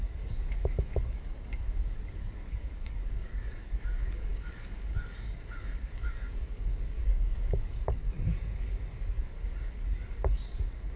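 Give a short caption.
Mountain bike rolling along a dirt singletrack: a low rumble of tyres and wind on a helmet-mounted camera.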